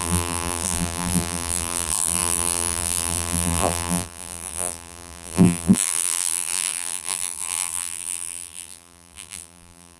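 Silicone spatula stirring and scraping thick pancake batter in a glass bowl for about five seconds. About five seconds in, two sharp knocks, the loudest sounds here, as objects are set down on the counter, then faint handling.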